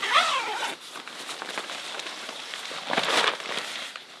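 Nylon tent fabric rustling and swishing as a dome tent's fly sheet is handled and pulled into place, with one stronger swish about three seconds in. A short sliding pitched sound comes near the start.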